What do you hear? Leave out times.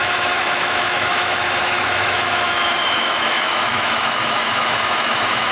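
Portable bandsaw motor running while its blade cuts through a round billet of 6061 aluminum.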